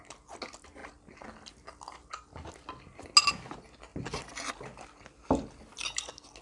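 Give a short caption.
Close-up chewing and crunching of crisp fresh raw vegetables and herbs eaten with grilled pork salad, with scattered clicks.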